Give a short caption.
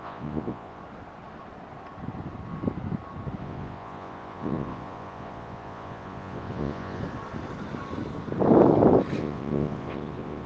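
City street traffic passing on a multi-lane road, an uneven background that swells and fades.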